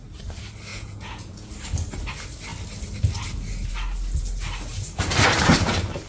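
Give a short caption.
A Pomeranian making small barks and whines while it plays with a chew and the owner's hand.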